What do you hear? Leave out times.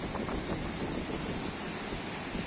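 Heavy flow of water spilling over a dam weir and crashing down a rocky waterfall: a loud, steady rush of water.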